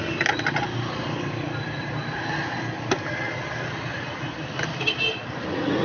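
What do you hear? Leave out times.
Busy street background of traffic rumble and voices.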